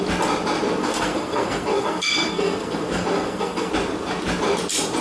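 Small Torx screwdriver working screws out of the thin metal housing of a car radio display unit: scattered light clicks and scrapes of tool and metal, with a brief metallic ring about two seconds in and a sharper click near the end.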